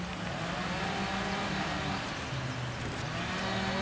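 A distant small engine, most likely a chainsaw, droning at a steady pitch that sags and recovers twice, as under load, over a steady rushing background.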